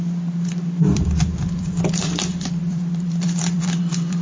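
Foil wrapper of a 1995 Leaf Limited baseball card pack crinkling as it is torn open and the cards are pulled out, a string of short sharp crackles and clicks.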